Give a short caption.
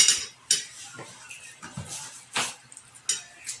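Eating at a table: a string of irregular sharp clicks and taps as broasted chicken is pulled apart by hand on a plate and eaten.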